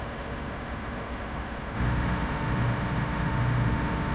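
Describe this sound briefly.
Mobile crane's diesel engine running steadily under load while lifting and lowering a heavy formwork assembly.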